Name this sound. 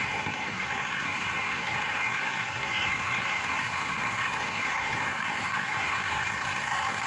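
tractor engine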